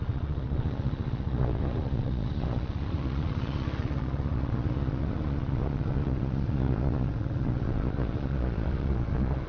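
Royal Enfield Meteor 350's single-cylinder engine running steadily under way, with a low, fast-pulsing exhaust note; the note shifts slightly about seven and a half seconds in.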